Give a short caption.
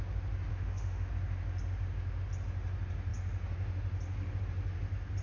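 Diesel locomotives, an ex-Rio Grande EMD GP40-3 and an ex-Southern Railway GE B23-7, creeping out of a tunnel.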